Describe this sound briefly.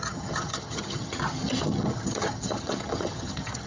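Scattered light clicks, taps and rubbing as gloved hands work a utility knife and a rubber throttle body heater hose in an engine bay.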